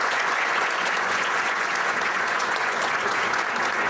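Conference audience applauding steadily: many hands clapping, a dense even patter that carries on through and fades slightly near the end.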